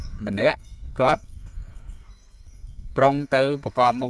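A man's voice speaking in short bursts, about half a second in, again a second in, and over the last second, over faint high tinkling like wind chimes.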